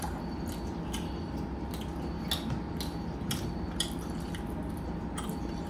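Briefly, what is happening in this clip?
Someone eating steamed momos.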